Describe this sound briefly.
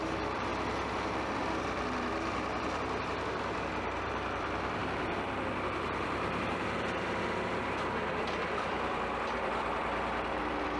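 John Deere farm tractor engine running steadily under load while its front-loader spear carries a round hay bale.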